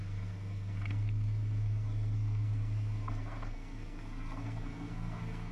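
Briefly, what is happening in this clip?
Boat engine running steadily at speed, with water rushing and spraying along an aluminium hull.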